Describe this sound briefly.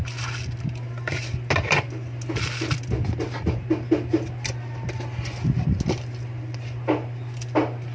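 Hands handling phone LCD screen assemblies and parts on a bench: sharp clicks and taps as the hard panels are picked up and set down, with rustling of plastic bubble wrap between them.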